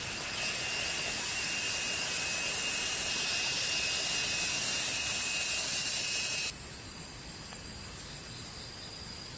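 Steady high-pitched chorus of forest insects buzzing and shrilling, with a couple of constant whining tones. About six and a half seconds in it drops suddenly to a quieter insect chorus.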